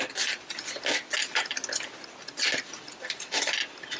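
Flat rattan reed rubbing and scraping against the basket's spokes as a weaver end is worked in and tucked behind them, heard as a string of faint, irregular rustles and ticks.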